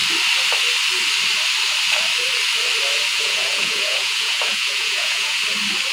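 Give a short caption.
Seasoned meat sizzling on a hot electric grill plate, a steady hiss.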